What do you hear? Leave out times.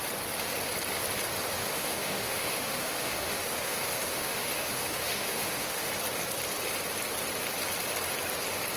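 Steady rain falling: an even hiss with now and then a louder single drop.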